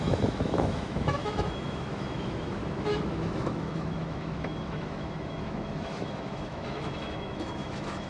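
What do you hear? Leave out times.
Diesel engines of heavy earthmoving machinery, a bulldozer and dump trucks, running steadily.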